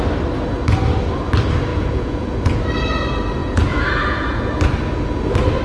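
Basketball bouncing on a hardwood gym floor as it is dribbled, several bounces about a second apart, ringing in the large hall.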